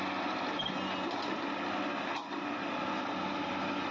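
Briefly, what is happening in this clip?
Tata Hitachi 110 crawler excavator's diesel engine running steadily as the machine works.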